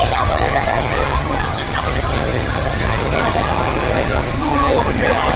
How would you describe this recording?
The end of high school students performing, Sony PCM D50 + Soundman OKM II